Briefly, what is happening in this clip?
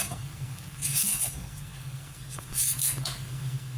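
A carrot being scraped with a peeler or knife: about six short scraping strokes spread unevenly, over a steady low hum.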